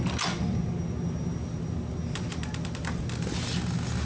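A round doorknob being turned, its latch clicking twice about half a second apart, then a few fainter clicks as the door is opened.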